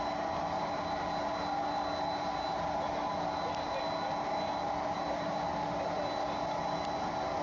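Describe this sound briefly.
Steady, unchanging drone of a warship's machinery heard on deck, with a constant low hum and a thin high whine.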